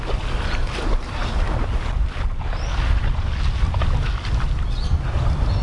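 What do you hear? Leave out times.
Wind buffeting the microphone outdoors: a loud, steady, fluttering low rumble throughout.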